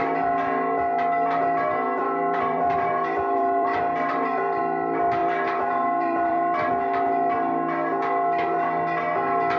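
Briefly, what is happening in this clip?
Church bells rung in a repique.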